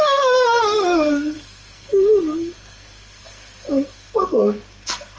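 A man's high-pitched put-on voice acting out a puppet crying: one long wail that falls in pitch, then a few shorter whimpering sobs and a sniff.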